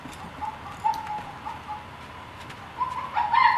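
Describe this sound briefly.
A dog whining.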